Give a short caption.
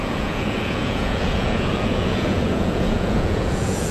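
Twin-engine jet airliners landing at close range.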